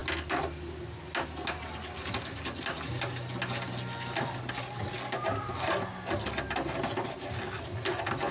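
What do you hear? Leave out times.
Metal kitchen tongs clicking and scraping against a small aluminium llanera held over a gas burner while sugar caramelizes in it.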